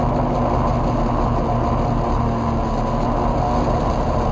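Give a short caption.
Powered parachute's engine running steadily in flight, a constant drone.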